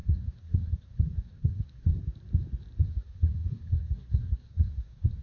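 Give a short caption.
A person's heartbeat recorded close to the body.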